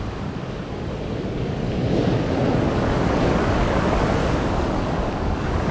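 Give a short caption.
Ocean surf washing onto a beach.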